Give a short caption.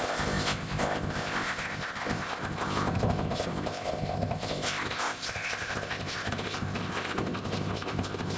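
Skateboard wheels rolling over concrete paving tiles: a steady rumble with a few sharp knocks from the board.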